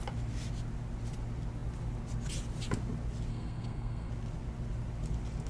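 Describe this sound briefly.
Panini Illusions football trading cards handled in a stack, slid and flicked one by one, giving a few soft clicks and taps of card edges, over a steady low hum.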